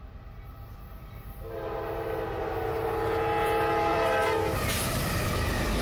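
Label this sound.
train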